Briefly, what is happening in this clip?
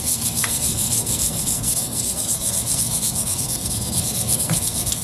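Wet sandpaper scrubbed back and forth by hand along the steel blade of a 1950s Sabatier carbon-steel chef's knife. It is a fast, continuous rasping for the first two-thirds.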